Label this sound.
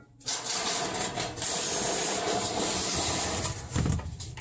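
cordless driver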